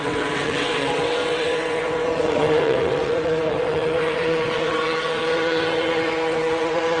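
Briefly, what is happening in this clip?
Small two-stroke engines of racing Solex mopeds running at high revs, a steady, high-pitched buzz that wavers slightly as one machine passes close and the next comes up the track.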